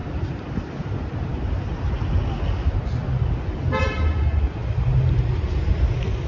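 Road traffic rumbling steadily on a city street, with one short car-horn toot about three and a half seconds in.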